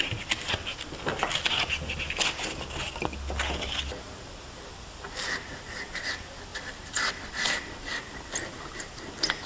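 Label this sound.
router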